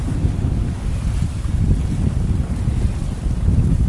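Wind buffeting the microphone on the deck of a sailing yacht under sail, a steady gusty rumble, with the rush of the sea along the hull beneath it.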